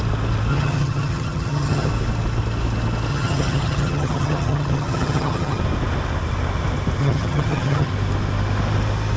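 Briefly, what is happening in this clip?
Yamaha FJR1300 motorcycle's inline-four engine running steadily at low road speed, with wind rushing over the microphone.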